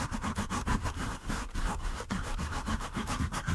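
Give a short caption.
Fingertips rapidly scratching a foam microphone windscreen, heard close on the mic as rough scratching with a deep rumble.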